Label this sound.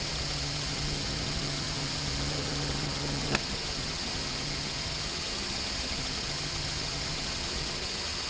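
electrical hum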